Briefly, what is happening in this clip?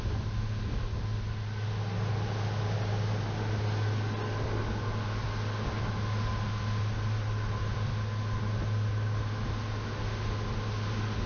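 A boat's engine running steadily at a constant speed, a low even drone, with wind buffeting the microphone.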